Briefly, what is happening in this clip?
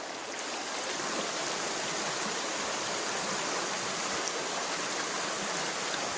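A shallow, rocky river rushing and splashing over stones in rapids, a steady loud rush of water.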